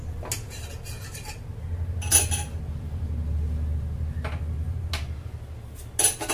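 A spoon clinking against a plate several times, the loudest clink about two and a half seconds in, over a low steady hum.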